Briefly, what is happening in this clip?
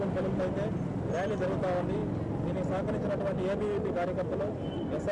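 Speech only: a man talking steadily into a microphone, over a steady low background hum.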